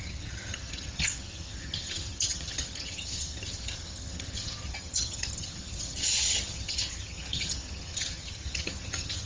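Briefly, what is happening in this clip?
Close-up eating sounds: wet mouth clicks and smacks of chewing rice and chicken curry, with fingers squishing the rice in a steel bowl.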